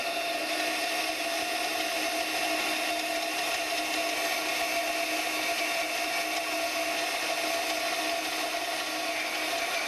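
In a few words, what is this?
metal lathe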